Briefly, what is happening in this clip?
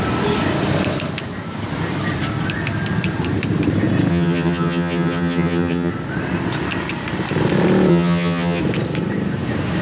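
A motor engine running, its low rumble swelling and easing.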